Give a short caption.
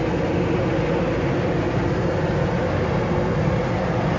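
Steady drone of a high-pressure drain-jetting unit's engine and pump running as its hose jets out a blocked culvert pipe, with water gushing from the pipe into the channel below.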